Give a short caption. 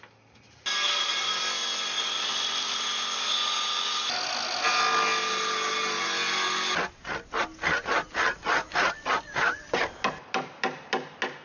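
Hand woodworking on plywood and lumber.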